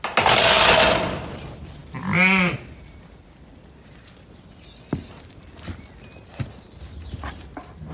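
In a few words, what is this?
sheep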